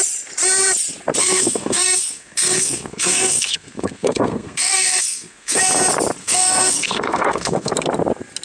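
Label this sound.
power drill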